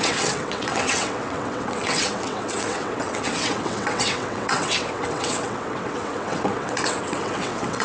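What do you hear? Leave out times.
A spoon clinking and scraping against a stainless steel bowl in irregular strokes as fried momos are tossed and coated in a thick marinade.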